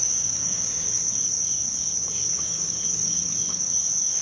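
Insect chorus: a steady high-pitched drone, with a softer pulsing call repeating about three times a second.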